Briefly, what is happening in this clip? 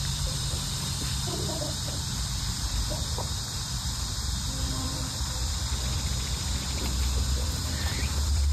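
Steady high-pitched insect chorus, typical of crickets or cicadas.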